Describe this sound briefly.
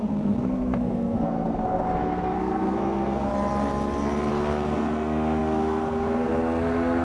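Motorcycle engine accelerating hard through the gears, heard from the rider's seat.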